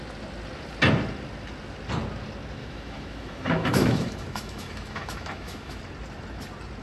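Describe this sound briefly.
Full level-crossing barrier booms with hanging lattice skirts coming down.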